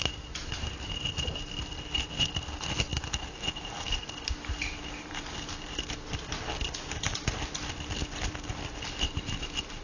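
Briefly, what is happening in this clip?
Loose dried herbs rustling and crackling in a glass jar as it is handled close to the microphone, with many small clicks and soft bumps.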